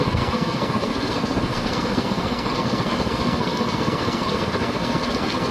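Hunter Embassy 42-inch ceiling fan with a 172x12mm motor running steadily on high speed. Its well-worn motor bearings are loud and clunky, but not hissing.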